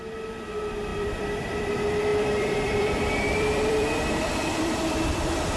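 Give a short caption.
Jet engine noise.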